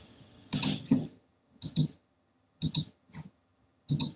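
Clicking at a computer during a video call: short sharp clicks, mostly in quick pairs, about one pair a second.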